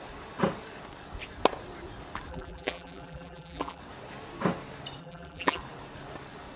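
Tennis balls being hit with a racquet and bouncing on a hard court: a series of sharp pops, about one a second.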